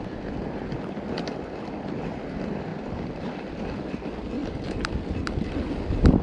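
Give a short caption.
Wind rumbling on the camera microphone during a mountain-bike ride through snow.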